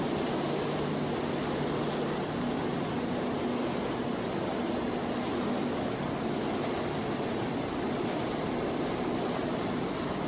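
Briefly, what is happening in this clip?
Snack-pellet production line machinery running: a steady, loud whir of motors and fans with a low hum that grows stronger now and then.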